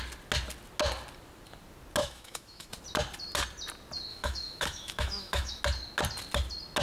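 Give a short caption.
Hatchet chopping a green wooden stick to a point against a log.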